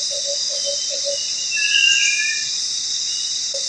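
Tropical forest ambience: a steady high-pitched chorus of insects, with a low note pulsing about four times a second that stops a little after the first second and returns near the end. A few soft whistled bird notes, gliding up and down, come near the middle.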